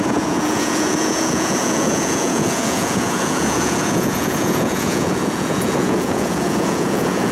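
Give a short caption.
Tram running along its rails, heard from inside the car: a steady rolling noise with faint whining tones that glide slowly up and down in pitch as the tram speeds up and slows.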